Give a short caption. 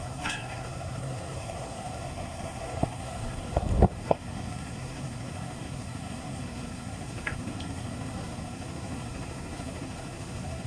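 Cooking in a pot over a steady low hum.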